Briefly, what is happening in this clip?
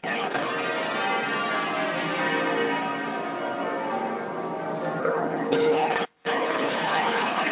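St Paul's Cathedral's ring of twelve Taylor bells, tenor about 62 cwt in B flat, change ringing half-muffled for a funeral.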